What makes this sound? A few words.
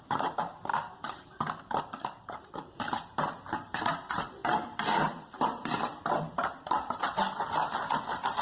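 spoon stirring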